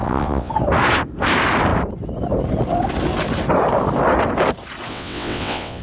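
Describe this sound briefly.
Wind buffeting the phone's microphone while snowboarding downhill, mixed with the rushing scrape of the board through snow.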